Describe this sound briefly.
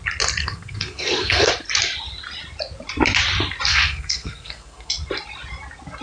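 Several cats crunching dry cat kibble, picking it up off stone paving: a run of irregular crisp crunches and clicks.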